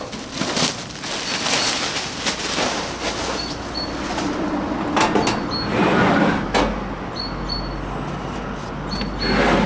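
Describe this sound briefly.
Plastic packing film crinkling and rustling as it is pulled off a Tepro Toronto stainless-steel steak grill, with a few sharp knocks as the grill is handled.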